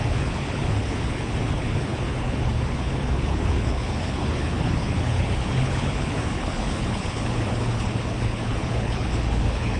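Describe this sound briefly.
Steady roar of multi-lane road traffic: tyre and engine noise of cars and buses passing through a junction, with a low engine rumble that swells now and then as heavier vehicles go by.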